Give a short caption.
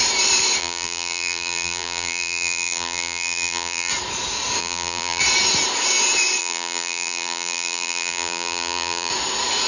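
High-speed rotary tool with a small grinding bit shaping walrus ivory: a steady motor whine under a rasping grind that swells and fades as the bit is pressed into the ivory and eased off.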